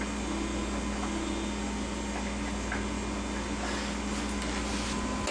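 Steady low electrical hum with faint handling of small parts as nuts are tightened by hand on a steel hemisphere assembly: a faint tick about three seconds in, and a short sharp clatter near the end.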